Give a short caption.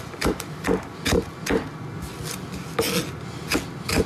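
Kitchen knife chopping frozen roast pork on a wooden cutting board.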